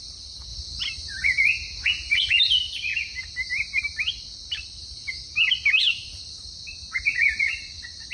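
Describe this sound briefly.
Black-crested bulbuls singing.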